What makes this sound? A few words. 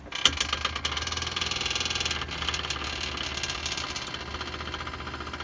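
hoist motor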